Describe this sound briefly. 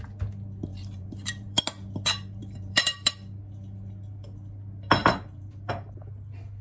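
Sharp clinks and knocks as shredded leeks and carrots are tipped from a plate into a nonstick frying pan with oil.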